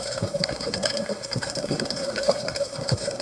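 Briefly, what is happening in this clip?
Underwater ambience picked up by a camera submerged in the sea: a steady mid-pitched hum over a muffled water wash, with light crackling throughout.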